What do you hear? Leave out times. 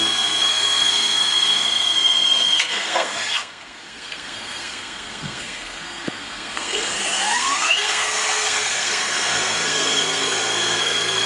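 Cordless drill running at speed, drilling into the metal floor pan of a van from underneath: a steady high whine.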